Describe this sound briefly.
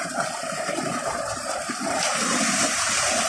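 Tube well outlet pouring a heavy jet of water into a concrete tank: a steady rushing splash.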